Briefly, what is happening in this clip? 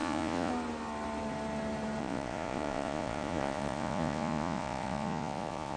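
1100cc jet-ski engine driving a homemade jet boat's water jet, running hard.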